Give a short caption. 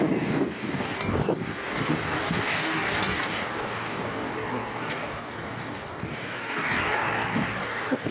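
Steady rushing outdoor noise.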